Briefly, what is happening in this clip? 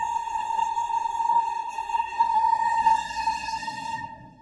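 Train horn sounding one long, steady blast.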